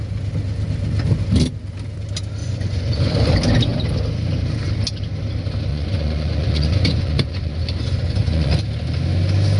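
Suzuki multicab's F6A three-cylinder engine running while the van drives, heard from inside the cab, with frequent short knocks and rattles from the body. The engine note grows louder near the end.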